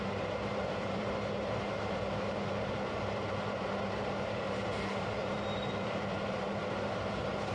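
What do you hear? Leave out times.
Steady mechanical hum with a hiss, holding several even tones and never changing, with a few faint clicks.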